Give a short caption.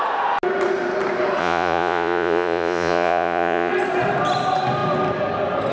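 Indoor futsal match in a reverberant sports hall: players and spectators shouting and calling almost continuously, with the ball knocking off feet and the wooden floor now and then.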